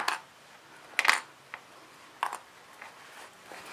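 A few short, soft handling noises: fabric being shifted on a cutting mat and small plastic sewing clips set down with light clicks, spaced out over the first few seconds, then a faint rustle near the end.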